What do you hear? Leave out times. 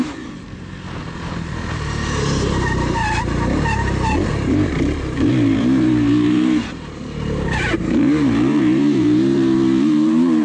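Off-road racing dirt bike engines at full throttle.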